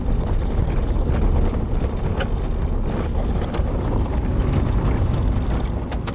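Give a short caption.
Pickup truck driving over rough ground, heard from inside the cab.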